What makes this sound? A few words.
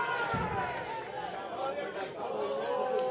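voices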